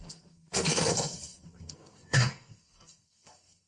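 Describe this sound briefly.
A heavy lidded enamelled cast-iron Dutch oven being handled and loaded into the oven.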